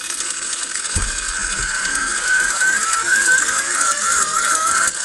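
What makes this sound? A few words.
tone monitor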